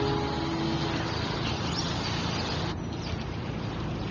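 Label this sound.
door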